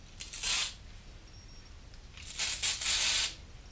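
Aerosol spray can hissing in two bursts, a short one and then a longer one about two seconds later, spraying lubricant onto a ball hone before honing the cylinders.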